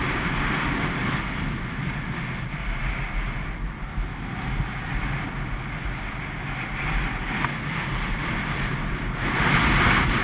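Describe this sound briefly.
Skis hissing and scraping over packed snow, with wind rushing over the microphone.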